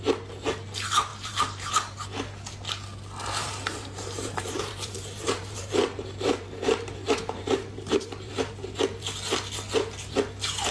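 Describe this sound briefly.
Porous freezer-frost ice being bitten and chewed.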